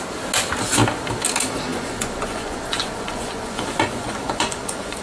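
Light, irregular clicks and taps of a small screwdriver and screws being worked out of a Sony PMW-EX1 camcorder's housing, about ten in all.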